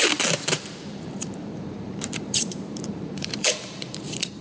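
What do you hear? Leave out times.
Tyvek tape strips being cut with a blade and torn from the roll.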